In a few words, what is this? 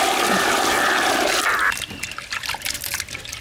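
pouring water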